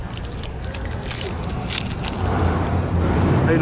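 Plastic trading-card pack wrapper crinkling as it is torn open and pulled off the cards: a quick run of crisp rustles in the first two seconds, over background chatter.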